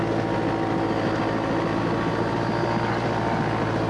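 A light airplane's piston engine and propeller running steadily, heard from inside the cabin as an even hum with several held tones.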